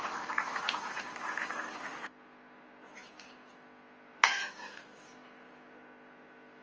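A ladle stirring and scraping stew in a wok, with clattering and small clicks, for about two and a half seconds, then stopping abruptly. About halfway through, a single sharp knock as stew is ladled into a clay pot, and a faint click near the end.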